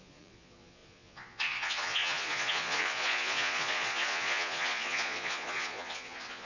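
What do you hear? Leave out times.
Audience applauding.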